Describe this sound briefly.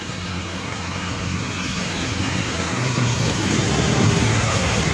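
A motor vehicle passing.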